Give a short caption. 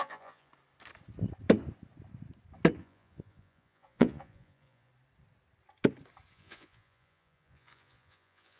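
Axe blows at the base of a standing tree.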